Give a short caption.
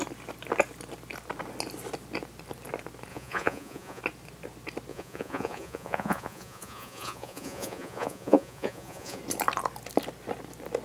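Close-miked biting and chewing of butter-fried daifuku mochi, with many short wet mouth clicks and crackles that come irregularly throughout.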